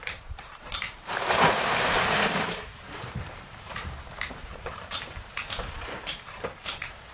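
Bamboo poles scraping at a sand cliff, with loose sand and small stones clattering down in irregular clicks. About a second in, a louder rush of sliding sand lasts about a second and a half.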